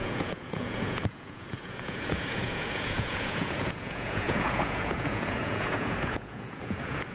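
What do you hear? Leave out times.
Wind buffeting the microphone.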